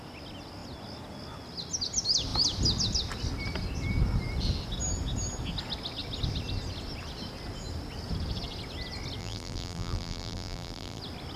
Chino Hills State Park, CA - Daily Peace Walk
18 April 2022, 14:00